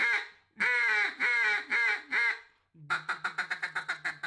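DUX Next Gen duck call blown by mouth: two runs of quacks with a short pause between them, then about two-thirds of the way through a fast, even chatter of short notes, about seven a second.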